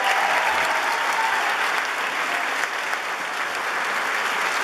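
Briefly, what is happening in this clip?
Sustained applause in a hall, with the male choir on stage clapping along.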